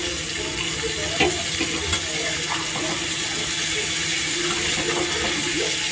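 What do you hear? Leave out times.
Cauliflower, potatoes and peas frying in hot oil in a karahi: a steady sizzle, with a metal spatula stirring the vegetables and knocking sharply against the pan a few times.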